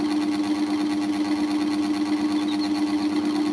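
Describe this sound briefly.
A steady, even hum runs without change, with a few faint, short, high peeps from young chicks scattered through it, about seven in all.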